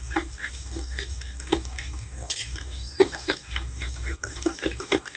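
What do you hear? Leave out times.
Fork stirring wet banana, sugar and egg batter in a glass bowl: a quick, uneven run of wet squelches and light clicks of the fork against the glass, the mixing that dissolves the sugar.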